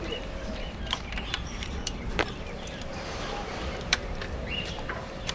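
Scattered clicks and rustles of a motorcycle wiring harness and its plastic connectors being pulled loose from a stripped frame by hand, over a steady faint hum.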